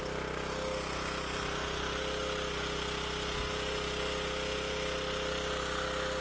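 Portable gasoline generator running steadily under a 500-watt halogen work-light load.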